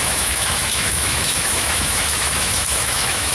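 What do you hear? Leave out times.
Thunderstorm rain falling steadily, with many sharp ticks of single drops striking close by. Two long, low rolls of thunder run through it.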